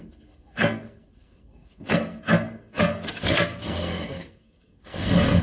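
Fabric and zipper tape being handled on a sewing machine table: two sharp taps about a second apart, then further knocks and stretches of rubbing and sliding as the material is positioned.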